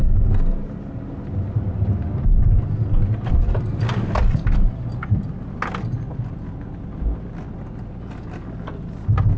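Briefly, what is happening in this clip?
Ford Ranger 2.2 L turbo-diesel pickup camper driving over a rough, stony desert track: the engine hums steadily under a jumble of irregular knocks, thumps and rattles from the truck jolting over bumps.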